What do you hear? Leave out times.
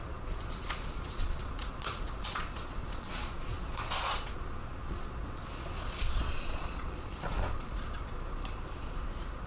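Trading-card packaging being torn and crinkled open, with scattered clicks and handling noises.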